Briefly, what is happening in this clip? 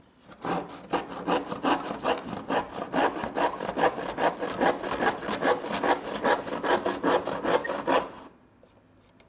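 Handsaw cutting through the wooden side of a cable reel in quick, even back-and-forth strokes.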